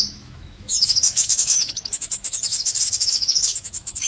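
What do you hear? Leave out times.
Cit kemade bird's lure call.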